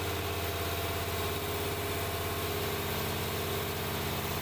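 1995 GMC Suburban's 5.7 L TBI V8 running steadily with the passenger-side valve cover off, a fast light clacking from the exposed rocker arms mixed in. This is the faint valvetrain tick the owner is hunting for, which he suspects comes from a rocker arm.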